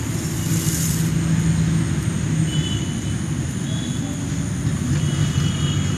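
Steady low outdoor rumble, with a brief hiss about half a second in and a few faint high chirps later on.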